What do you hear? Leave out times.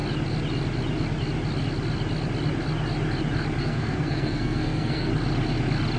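Diesel-electric locomotive hauling a long passenger train up a steep grade, its engine working hard with a steady deep drone that grows louder as the train comes closer.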